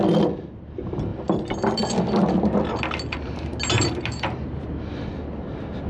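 Rusty steel tie-down chain clanking and rattling as it is handled on a wooden trailer deck and hooked up: a loud clatter at the start, then a run of sharp clinks from about one and a half to four and a half seconds in.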